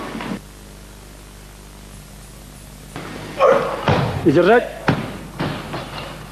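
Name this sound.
barbell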